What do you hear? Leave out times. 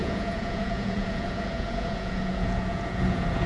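Train running noise inside a passenger coach behind a DB Class 101 electric locomotive, with a steady whine from its Adtranz Micas-S GTO traction inverter.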